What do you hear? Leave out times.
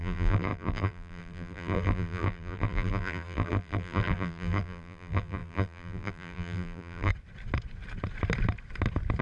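Mountain bike clattering over loose rock on a descent: a dense, irregular stream of knocks and rattles from the tyres, fork and chain hitting stones, over a constant low rumble of wind and rolling noise on the camera's microphone.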